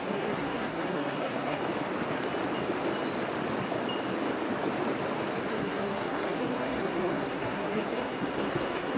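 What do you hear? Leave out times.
Fast-flowing bush creek rushing over rocks, a steady, even rush of water.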